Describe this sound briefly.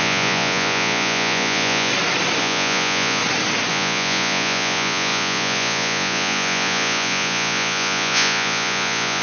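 Steady, even noise of a sawdust-drying line's machinery running.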